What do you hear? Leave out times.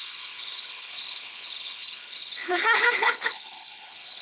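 Steady high chirring of crickets in a night-time ambience.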